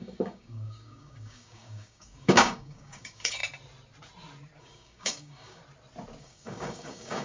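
A few scattered knocks and light clatters, the sharpest about two seconds in, then a rustling hiss building near the end.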